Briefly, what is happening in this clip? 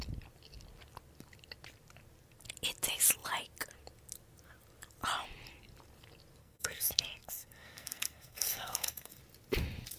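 Chewing and biting gummy pizza candy, with sticky mouth sounds coming in scattered short bursts separated by quiet stretches.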